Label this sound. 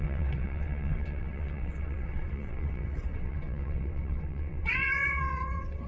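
cat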